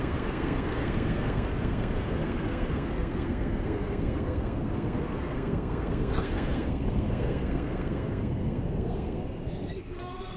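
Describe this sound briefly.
Wind buffeting the camera microphone in flight under a tandem paraglider, a steady loud rumble from the airflow.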